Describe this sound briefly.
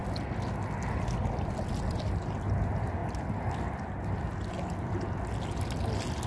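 Steady low rumble of wind on the microphone, with sea water lapping close by.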